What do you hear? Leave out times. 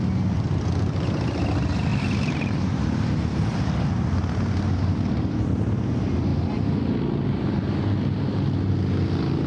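Steady rumble of a long column of cruiser motorcycles riding past on a highway, many engines blending into one continuous drone.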